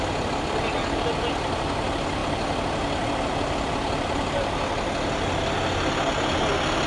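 Fire rescue truck's engine idling with a steady, even drone.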